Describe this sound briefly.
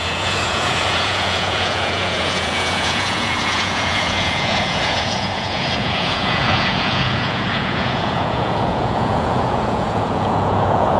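Twin rear-mounted turbofan engines of an Embraer ERJ-145-family regional jet on landing approach: a steady jet roar that swells as the plane draws near, with a high whine that slowly falls in pitch as it passes.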